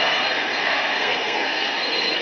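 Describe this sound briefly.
Vacuum cleaner switched on and running steadily with a high whine, used to vacuum a cat's coat.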